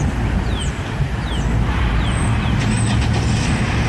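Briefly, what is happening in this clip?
A steady low engine rumble, with short, falling bird chirps scattered over it.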